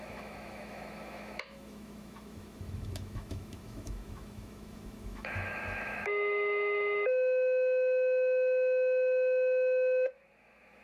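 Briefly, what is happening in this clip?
Two-tone sequential fire/EMS pager alert coming through a radio scanner's speaker.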